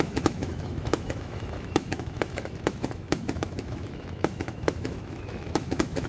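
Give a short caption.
Fireworks finale barrage.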